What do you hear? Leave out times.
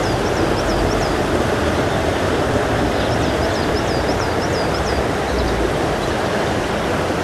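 Steady rush of flowing stream water.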